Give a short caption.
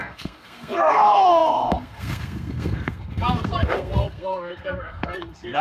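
Wrestlers' bodies thudding and slapping on a backyard ring mat amid excited shouting voices.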